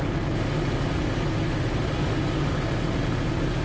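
Cub Crafters NX Cub's engine and propeller droning steadily at reduced power on final approach, heard inside the cockpit.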